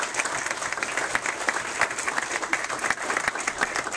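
Audience applauding: many people clapping at once in a dense patter.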